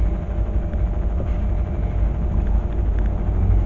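Steady low rumble with a faint hiss above it, without speech.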